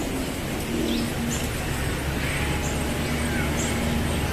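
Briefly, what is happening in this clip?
Forest bird calls.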